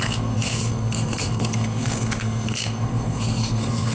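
Playing cards being handled: a scatter of short light snaps and rustles, a few each second, over a steady low hum.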